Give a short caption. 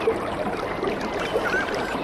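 Water cascading steadily over rock ledges into a pool, a small waterfall's even rushing.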